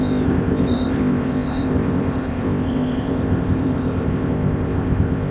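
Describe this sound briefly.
Steady outdoor ambience: a constant low hum with hiss, and a few faint, short high chirps scattered through.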